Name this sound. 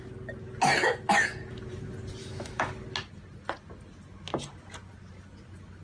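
cough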